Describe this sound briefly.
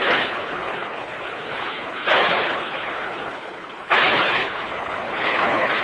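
Mount Etna in explosive eruption.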